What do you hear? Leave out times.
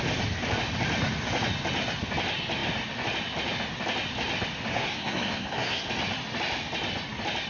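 An electric-hauled passenger train rushing past at speed close by: a loud rush of wheel and rail noise with rapid clickety-clack over the rail joints.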